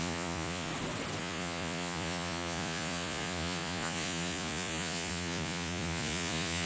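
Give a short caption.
Steady rushing noise of heavy rain, with a low steady hum underneath.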